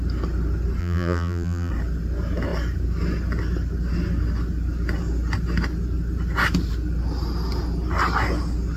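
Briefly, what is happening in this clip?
Fountain pen flex nib scratching faintly across paper in many short strokes while writing cursive, over a steady low hum.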